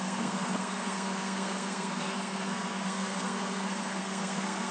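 Steady low hum with a faint even hiss underneath, unchanging throughout.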